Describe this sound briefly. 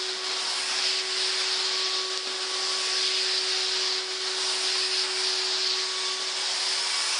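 Numatic Henry Hound cylinder vacuum cleaner running, very noisy: a steady motor whine over a strong rushing of air, rising and dipping slightly as its floor nozzle is pushed over carpet.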